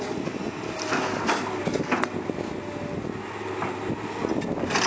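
Komatsu PC220 excavator's diesel engine running steadily under load as the bucket works through dense brush, with several sharp cracks and snaps.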